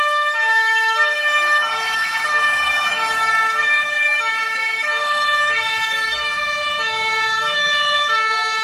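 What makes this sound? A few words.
siren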